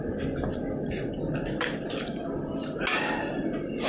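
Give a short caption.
Wet mouth sounds of someone eating spaghetti in tomato sauce close to the microphone: soft chewing, slurping and lip smacks.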